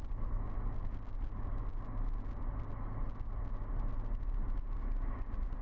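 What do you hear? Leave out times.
Motor vehicle driving at a steady speed on the open road: a continuous, even low rumble of engine and road noise.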